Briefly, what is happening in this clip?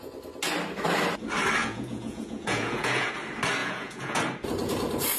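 Metal idli trays clattering and knocking as they are handled and stacked, over a steady hum.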